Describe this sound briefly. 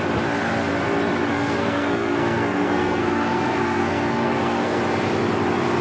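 Speedboat's outboard motor running steadily at speed, a constant engine drone with the rush of water and wind over it.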